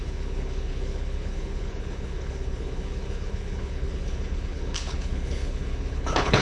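A steady low mechanical hum from a running motor, with a few short knocks of tools on metal near the end.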